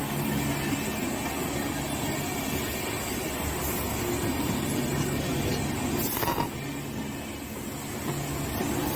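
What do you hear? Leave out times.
Passenger train coaches rolling past at close range.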